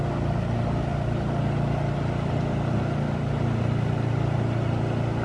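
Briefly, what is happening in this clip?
Small outboard motor pushing a flat-bottom jon boat, running steadily with its pitch shifting a few times.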